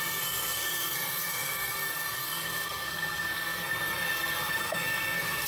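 Laser engraving and cutting machine running on a sterling silver belt buckle: a steady, loud noise with a high whine in it. Near the end come a few sharp knocks, as a hand reaches in toward the fixture.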